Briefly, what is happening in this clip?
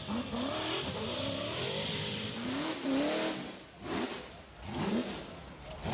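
Rock racing buggy engines revving hard in repeated bursts while climbing.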